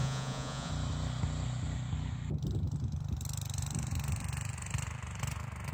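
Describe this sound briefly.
Six-wheeled Craftsman garden tractor's engine running under load while climbing a snowy hill, its pitch drifting up and down with the throttle.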